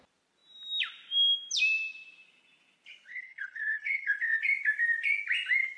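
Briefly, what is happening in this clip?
Birds chirping and whistling in quick, short phrases, with a few brief pauses between them.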